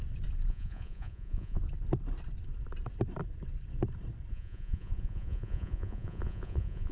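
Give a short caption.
Wind buffeting the microphone in a steady low rumble, with several sharp knocks and scrapes through it as a hooked stingray is dragged and flops across rough rock.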